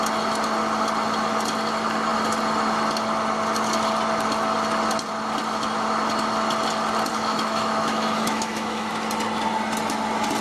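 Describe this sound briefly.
Freshpop hot-air popcorn vending machine running with a steady hum as it heats the kernels.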